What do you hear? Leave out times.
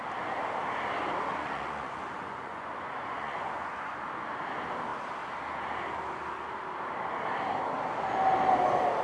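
Airbus A380's four turbofan engines at low taxi thrust, heard from a distance as a steady rushing whine that swells and eases.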